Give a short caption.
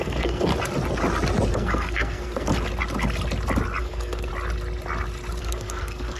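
Small pond fountain pump splashing and trickling steadily, with domestic ducks quacking and dabbling in the water.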